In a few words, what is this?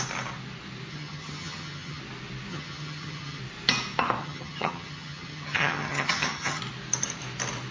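clinking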